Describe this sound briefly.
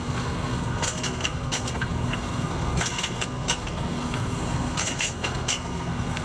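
Tractor engine running steadily under a stake-planting rig, with irregular sharp clacks and clinks from the wooden stakes and the rig's metal parts.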